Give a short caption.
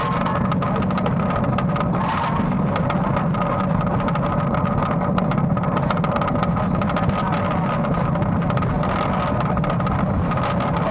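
Footplate noise of A1 Pacific steam locomotive 60163 Tornado under way: a loud, steady rumble and clatter with constant humming tones running through it and many small knocks and rattles.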